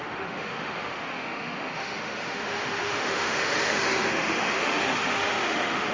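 A motor vehicle passing close by on a city street. Its rushing tyre and engine noise swells to a peak about three and a half seconds in and stays loud.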